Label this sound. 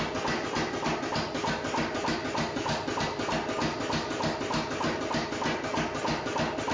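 power hammer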